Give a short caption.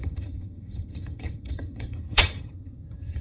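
A tarot deck being shuffled by hand: a quick, irregular run of soft card clicks and flicks.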